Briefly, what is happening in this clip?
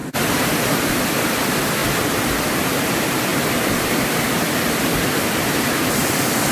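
Picanol air-jet weaving looms running at speed.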